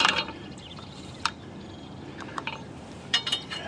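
Light metallic clinks and taps in four short bursts about a second apart, some with a brief ring: a steel lug nut being handled against the wheel studs of a freshly fitted brake rotor.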